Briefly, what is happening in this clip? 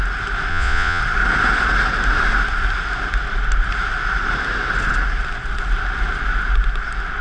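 Wind rushing over the microphone of an action camera worn by a skier moving downhill, mixed with the steady hiss of skis running through snow. Low rumbling buffets from the wind that swell and ease.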